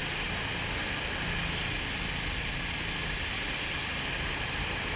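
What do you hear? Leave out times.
Helicopter running steadily and loudly, rotor and engine noise with a low throb.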